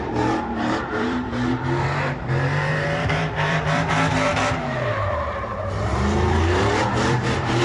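A vehicle drifting: its engine revving up and down under hard throttle while the tires squeal and skid.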